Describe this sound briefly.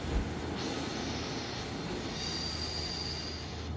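Diesel multiple unit train running on the rails, with a steady low engine hum.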